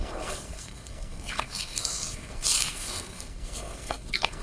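Hands groping for snails in shallow muddy water, sloshing and dripping, with a few short clicks near the end.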